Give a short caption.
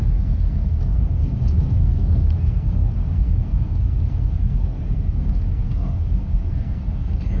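Steady low rumble of a car driving along a paved road, heard from inside the cabin.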